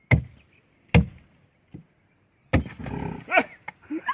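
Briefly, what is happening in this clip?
A blade chopping into a tree trunk.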